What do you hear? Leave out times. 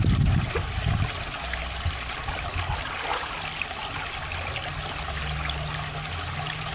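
Shallow river water trickling over rocks.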